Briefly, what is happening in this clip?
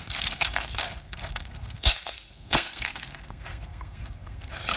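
A hard plastic toy truck being broken apart with hands and a hammer on concrete: many sharp, irregular cracks and knocks as the plastic snaps and is struck. Between them, crackly scraping and rattling of plastic pieces being handled.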